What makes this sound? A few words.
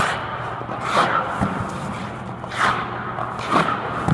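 ice skates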